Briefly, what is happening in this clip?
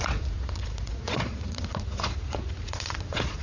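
Soft slime being squeezed and stretched by hand, giving irregular sticky clicks and crackles.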